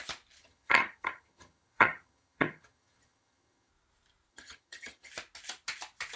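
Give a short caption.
A deck of tarot cards being shuffled by hand, in three long runs of rapid papery flicks with several single sharp card snaps between them.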